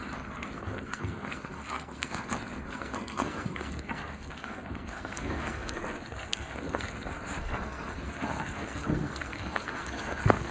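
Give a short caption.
Old English Mastiff puppies eating together from a shared dish: faint, continuous lapping and smacking of wet food, with small clicks and a few louder ticks.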